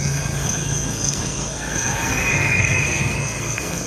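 Insects trilling steadily in a high-pitched, unbroken tone, joined by a second, lower trill for a couple of seconds in the middle, over a low steady hum.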